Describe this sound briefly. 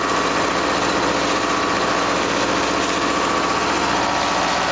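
Instaprime self-priming pump running steadily while its suction hose draws water and air from a shallow puddle at very low flow.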